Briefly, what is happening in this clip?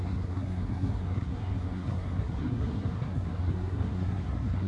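FrontRunner diesel commuter train running, heard on board as a steady low rumble and hum. It turns abruptly louder.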